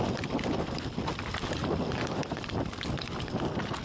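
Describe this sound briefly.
Wind buffeting the microphone over the rumble of a YT Industries Capra AL Comp mountain bike's knobby tyres descending fast on a rocky dirt trail, with sharp clicks and knocks of the bike rattling over stones throughout.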